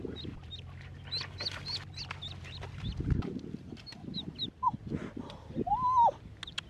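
Duckling peeping repeatedly in short, high cheeps, with a louder, lower call about six seconds in.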